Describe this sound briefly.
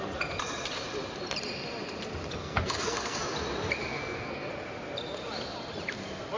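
Fencing bout in a large, echoing hall: repeated thuds and stamps of the fencers' footwork on the piste and sharp clicks and knocks.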